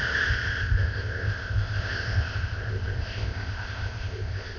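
Riding a chairlift: a steady rush of wind and lift noise over a low rumble, as the chair passes a lift tower. The rumble turns uneven about half a second in.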